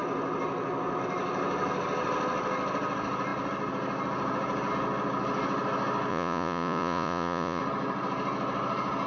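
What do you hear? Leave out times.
TCS WOW sound decoder playing EMD F7 diesel prime-mover sound through twin Tang Band speakers, the engine running steadily with a deep, bassy throb.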